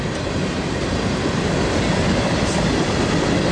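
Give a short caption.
CSX freight train of hopper cars rolling past: a loud, steady rumble of steel wheels on the rails with a clickety-clack of wheels over joints.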